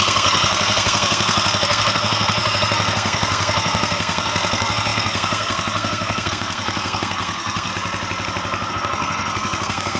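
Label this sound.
motorcycle engine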